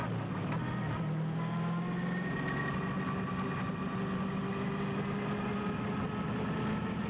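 327 cubic-inch small-block Chevy V8 in a 1971 Datsun 240Z, heard inside the cabin, pulling hard under acceleration. Its note rises steadily in pitch as the car picks up speed onto a straight.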